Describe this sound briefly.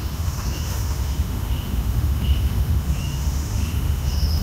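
Woodland birdsong.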